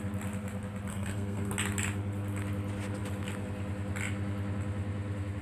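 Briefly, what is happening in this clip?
A steady low mechanical hum, like a small engine idling.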